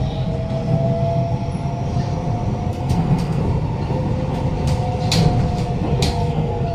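Inside a moving Kawasaki-CRRC Sifang C151C metro train: a steady low rumble with a whine that drifts slightly in pitch. Several sharp clicks come in the second half.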